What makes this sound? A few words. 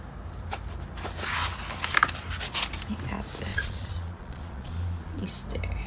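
paper pages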